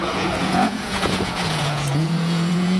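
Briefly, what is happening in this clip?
Opel Kadett race car's engine revving hard through a cone slalom.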